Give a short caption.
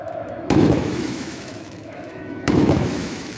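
Aerial fireworks bursting overhead.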